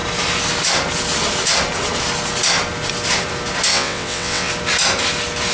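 Short, dry rubbing swishes about once a second as primer is wiped along the edge of a plastic ATV fender by hand.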